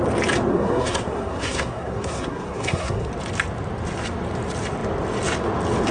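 Footsteps on wet pavement, about two steps a second, over a steady low hiss.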